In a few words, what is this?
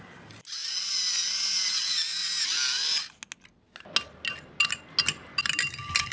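pepper grinder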